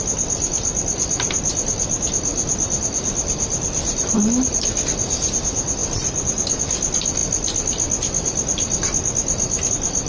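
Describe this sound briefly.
Crickets trilling in one steady, high, unbroken tone, with a few light clicks now and then.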